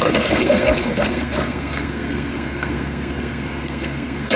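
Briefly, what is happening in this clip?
A utensil stirring liquid batter in a bowl, with small clinks against the side.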